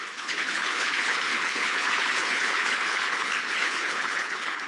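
Audience applauding. It builds within the first half-second, holds steady, then fades away near the end.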